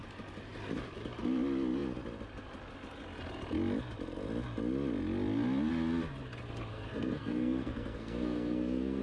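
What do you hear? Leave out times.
Two-stroke single-cylinder engine of a KTM 300 XC-W TPI dirt bike under way, revving up and down again and again with the throttle.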